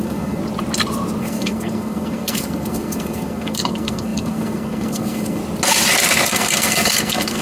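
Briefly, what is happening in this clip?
Wet licking and smacking of mouths eating soft-serve ice cream cones, with small scattered clicks, over a steady hum inside a car.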